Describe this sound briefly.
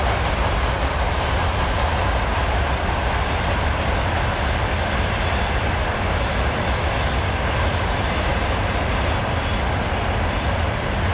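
Freight train hauled by 3ES4K and 2ES4K electric locomotives passing.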